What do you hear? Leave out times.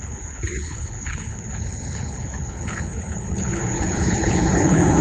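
Steady high-pitched insect buzzing over a low outdoor rumble.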